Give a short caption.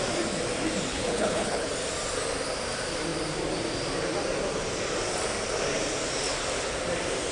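1/12-scale GT12 electric pan cars racing on a carpet track in a reverberant hall: a faint, wavering high whine of their brushless motors over a steady background hum, with a few sharp knocks at intervals.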